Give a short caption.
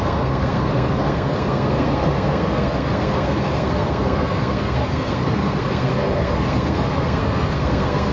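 Steady drone of a Scania coach on the move, heard from inside its cabin: engine hum mixed with road noise, even throughout with no sudden changes.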